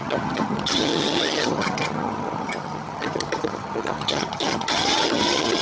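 Cordless ratchet spinning off the 10 mm nuts that hold the air cleaner of a small engine: two short runs of a small motor whine, about a second in and again near the end. Light clicks of the socket and handling come between the runs.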